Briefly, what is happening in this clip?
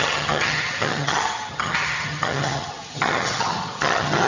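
Table tennis rallies: the celluloid-type ball clicking off rubber bats and bouncing on the table in quick back-and-forth succession.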